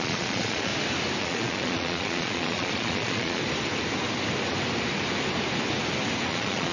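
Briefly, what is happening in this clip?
Stream water rushing over small cascades between boulders: a steady, even rush.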